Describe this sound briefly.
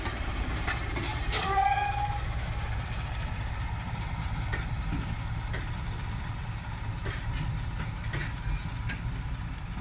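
A British Rail Class 14 'Teddy Bear' diesel-hydraulic locomotive (D9516), with its Paxman Ventura engine, runs steadily as it hauls coaches past.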